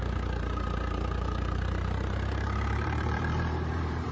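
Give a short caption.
Swaraj 855 tractor's three-cylinder diesel engine working steadily under load while it pulls a 9-foot rotavator through the soil, with the rotavator's blades churning the earth.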